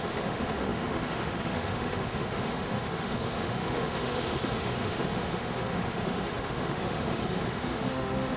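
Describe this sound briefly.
An RC catamaran speedboat's RCMK S254 Evo two-stroke gas engine running at high revs.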